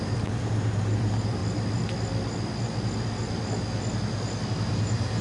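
Insects calling in the evening: a steady high trill with a higher chirp pulsing about two or three times a second, over a low steady hum. There are short clicks about half a second in and again a second and a half later.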